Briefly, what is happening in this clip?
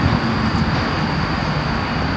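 Steady road traffic noise: a continuous rumble of passing cars with a low hum that swells and fades.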